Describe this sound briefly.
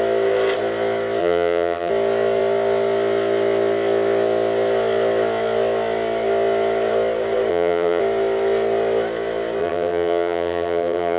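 Benchtop scroll saw running steadily, its blade cutting curves in thin 5 mm plywood.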